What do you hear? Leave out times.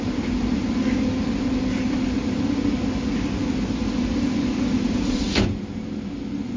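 Excavator engine running steadily under working load, heard from inside the cab.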